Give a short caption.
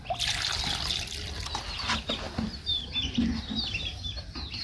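Water running and splashing in irregular on-and-off bursts.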